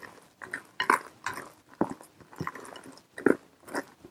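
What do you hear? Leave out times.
Spatula folding strawberries and chopped walnuts into whipped cream in a glass bowl.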